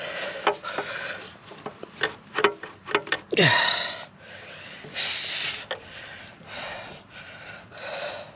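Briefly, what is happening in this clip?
Rubber exhaust hanger being pried and worked off its metal hanger rod.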